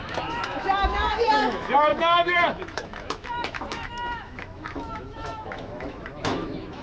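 Several voices shouting and calling during a girls' soccer game, loudest about one to three seconds in, with a couple of sharp knocks near the end.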